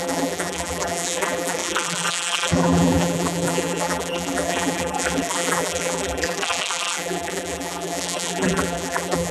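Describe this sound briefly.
Table tennis ball ticking off bats and the table during a doubles rally: sharp, scattered clicks with voices in the hall underneath.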